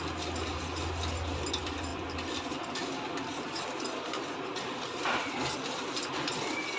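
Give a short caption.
A spoon stirring powdered sugar into melted ghee in a stainless steel bowl: soft scraping with scattered clicks of the spoon against the steel.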